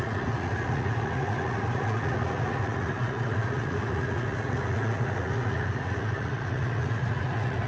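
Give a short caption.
Electric motor and belt-and-pulley drive of a stainless-steel honey extractor running steadily, a loud low hum with mechanical whirr.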